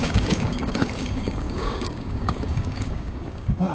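Mountain bike rolling down a rocky trail: tyres crunching over loose stones and the bike rattling with irregular knocks, which thin out in the second half as the trail smooths.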